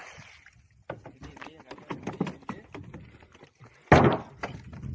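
Knocks and thuds on a wooden fishing boat as a gaffed kingfish is hauled aboard, with one loud thump about four seconds in.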